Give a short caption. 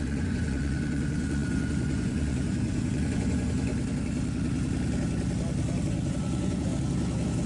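Ford SVT Lightning drag-racing pickup's V8 idling steadily at the starting line after its burnout, with a faint steady whine above the engine note.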